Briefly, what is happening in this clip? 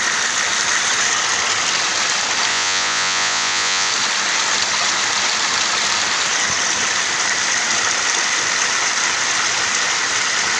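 Steady hiss of water in a small canal, with water splashing in and, in this rainy scene, possibly rain on the surface.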